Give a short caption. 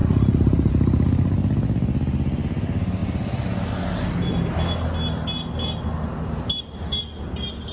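Road traffic.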